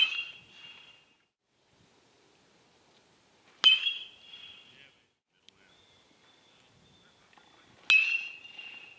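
A metal baseball bat striking pitched balls three times, about four seconds apart, each hit a sharp ping followed by a ringing tone that fades over about a second.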